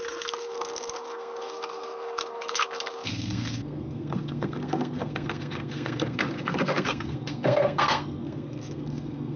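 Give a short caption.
Plastic bubble wrap and protective film being pulled and torn off, with irregular crinkling, rustling and tearing crackles.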